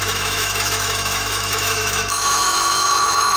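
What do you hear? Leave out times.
Einhell bench grinder grinding a steel chain: a steady whine with a rasping grind.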